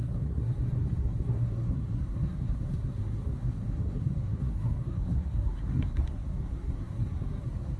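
Steady low rumble of engine and road noise inside the cabin of a moving Toyota car.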